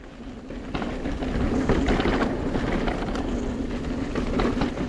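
Mountain bike running fast over a rough, bumpy trail: tyres rumbling and the bike rattling and knocking over the bumps, with wind buffeting the microphone. It gets louder about a second in.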